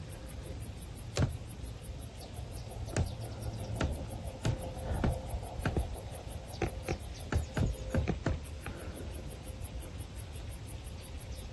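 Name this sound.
cricket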